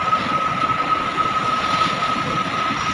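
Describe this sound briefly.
Heavy machinery running steadily, a constant high whine over a broad, even rumbling noise.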